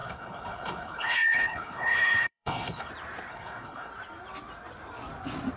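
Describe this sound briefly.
Chickens clucking and calling in wooden poultry pens, with several sharp knocks and clatters from the cages.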